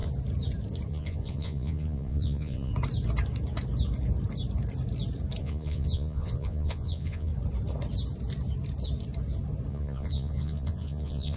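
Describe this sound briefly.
Tabby cat eating wet food from a plate, with many quick small clicks and smacks of chewing throughout, over a low steady rumble.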